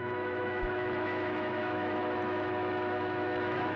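Orchestral film score ending on one long held chord, with brass prominent.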